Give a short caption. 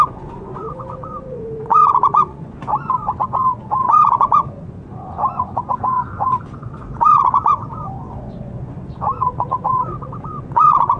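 Zebra doves cooing.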